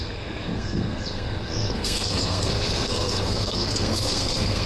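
Boiled taro root pieces going into hot oil for deep-frying: a sizzle starts suddenly about two seconds in and carries on as a steady hiss.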